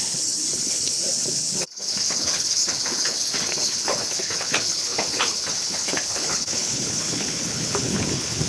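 Chorus of cicadas: a loud, steady, high-pitched drone that breaks off for an instant about one and a half seconds in and then resumes. A scatter of light taps and clicks runs through the middle of it.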